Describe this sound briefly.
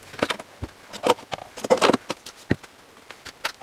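Hands handling plastic resin bottles and a mixing cup on a tabletop: scattered clicks, knocks and rustles. A few sharper knocks stand out.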